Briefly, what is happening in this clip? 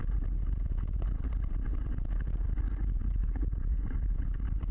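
Steady, loud wind rumble on a moving action camera's microphone during a mountain bike ride on dirt singletrack, with a constant clatter of the bike rattling over rough ground.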